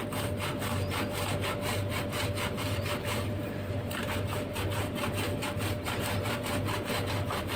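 Cheese being grated on a metal box grater: quick, regular rasping strokes as the block is rubbed up and down the blade face.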